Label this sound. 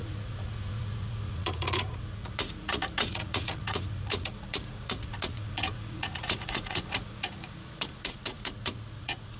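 clicking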